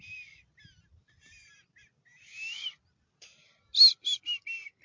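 A francolin (teetar) calling: soft chirps and a rising note, then near the end a quick run of five or six loud shrill notes, the first one the highest and loudest.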